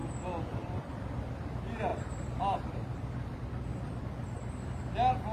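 Steady low engine hum of road traffic, with a few short, faint voices between.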